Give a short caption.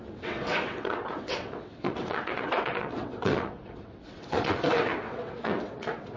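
Table football (foosball) play: a run of irregular sharp knocks and clacks as the ball is struck by the plastic figures and the metal rods slide and knock against the table, with several louder hits.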